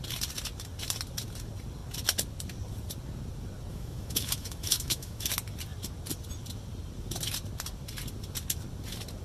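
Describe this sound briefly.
Small plastic bags of diamond-painting drills being handled and sorted, giving faint, scattered spells of crinkling and rattling clicks.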